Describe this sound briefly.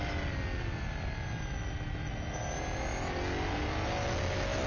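S5000 open-wheeler's 5.0-litre Ford V8 heard onboard at racing speed, its pitch climbing steeply through the gears on full throttle and dropping back with downshifts under braking, several times over.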